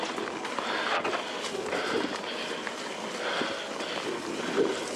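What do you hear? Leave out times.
Mountain bike riding along a dry, leaf-covered dirt trail: the tyres crunch steadily through fallen leaves, with frequent small clicks and rattles from the bike.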